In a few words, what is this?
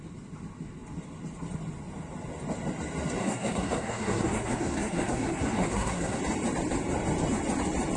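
train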